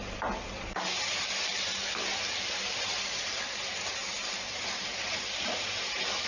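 Tender jackfruit thoran sizzling in a frying pan: a steady hiss with faint crackles. It starts about half a second in, after a low hum and a couple of light clicks.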